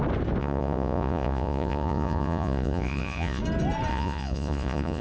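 Wind rushing over a helmet-mounted camera and a downhill mountain bike rattling at speed over a wooden boardwalk and rocky trail. Spectators shout and yell encouragement from about one and a half to four and a half seconds in.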